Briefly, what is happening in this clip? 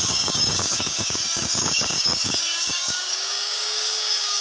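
Electric die grinder running at a steady high whine, its mounted grinding stone grinding out the edge of a cut hole in a steel plate.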